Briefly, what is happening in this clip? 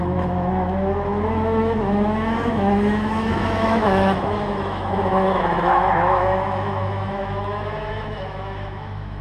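125 cc two-stroke shifter kart engines running, with a steady low drone throughout.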